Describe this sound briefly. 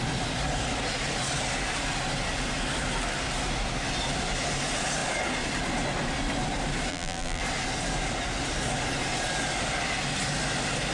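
CSX double-stack intermodal freight train rolling past at close range, a loud steady rumble of steel wheels on rail.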